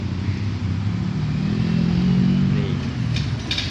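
Road traffic of cars and motorcycles passing close by, with a steady low rumble. One vehicle's engine hum grows louder about one and a half seconds in and fades again before the end.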